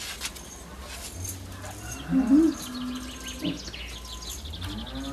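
A cow mooing twice: a moo that rises and holds about two seconds in, and a longer one starting near the end. Small birds chirp faintly.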